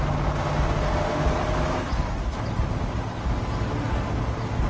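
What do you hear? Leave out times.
Vehicle engine running with a heavy road rumble. The engine note holds steady.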